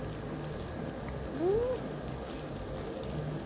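Pork sizzling on a tabletop barbecue grill as a steady crackling hiss, with a short rising 'mmm' of pleasure from the person chewing about one and a half seconds in.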